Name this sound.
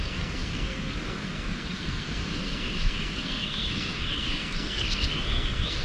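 bird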